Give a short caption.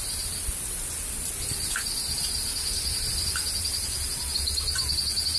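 Insects trilling in the open countryside.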